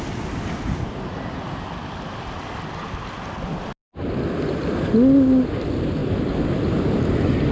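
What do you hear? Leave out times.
Ocean surf washing over shore rocks, with wind buffeting the microphone.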